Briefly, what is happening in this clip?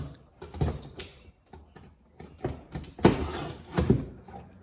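JuiceBox EV charger's plastic housing knocking and clicking against its wall mounting plate as it is pressed and seated by gloved hands: a run of irregular taps and thumps.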